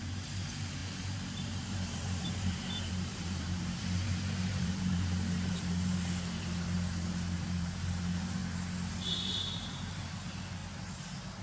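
A motor vehicle's engine running at a steady low hum, growing louder toward the middle and fading toward the end.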